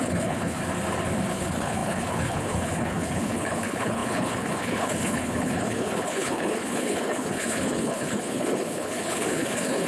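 Kubota DC-93 combine harvester running and cutting rice: its diesel engine and threshing machinery make a loud, steady mechanical noise as it works through soft, muddy ground.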